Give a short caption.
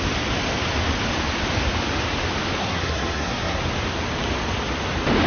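Rushing water of a small river waterfall and rapids pouring over granite ledges.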